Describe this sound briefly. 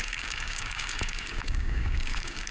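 Snowboard sliding and carving down a snowy slope.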